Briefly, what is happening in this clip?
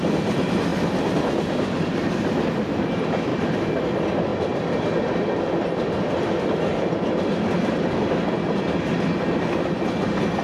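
Covered hopper cars of a Union Pacific grain train rolling past, their steel wheels running over the rails in a loud, steady, unbroken clatter.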